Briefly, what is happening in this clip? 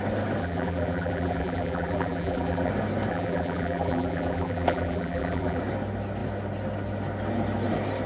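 Metal lathe running with a steady motor hum.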